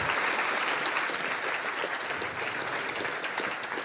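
Audience applauding, the clapping slowly dying down toward the end.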